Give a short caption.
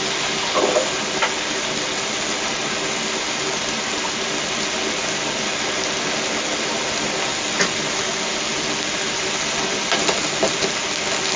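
Chicken pakoras deep-frying in hot oil in a metal wok: a steady sizzle.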